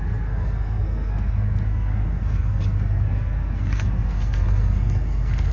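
A 2015 Ram 2500's 6.7 L Cummins inline-six turbo diesel idling with a steady low rumble, a little louder toward the end.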